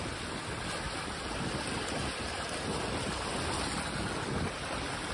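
Small ocean waves washing and splashing against a rock jetty and over shallow water at the shoreline, a steady wash with no single big break. Wind buffets the microphone, adding a low rumble.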